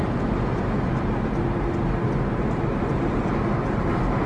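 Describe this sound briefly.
Steady road noise of a car cruising at highway speed, heard from inside the cabin: tyre and engine rumble with wind.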